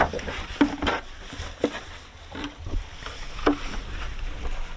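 Goose floater decoys clunking against each other and the boat's hull as they are lifted out of a jon boat: a clatter at the start, then irregular single knocks.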